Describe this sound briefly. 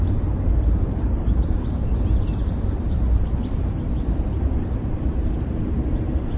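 City park ambience: a steady low rumble of distant traffic with small birds chirping on and off over it.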